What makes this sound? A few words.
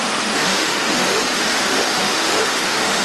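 motorcycle engines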